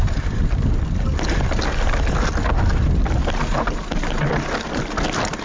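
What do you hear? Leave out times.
Mountain bike rolling down a rocky trail: tyres crunching over loose stone and the bike rattling with many short clicks, over a steady rumble of wind buffeting the microphone.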